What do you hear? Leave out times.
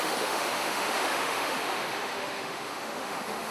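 Ocean waves breaking and washing up a shore, a steady rushing that swells and ebbs slowly.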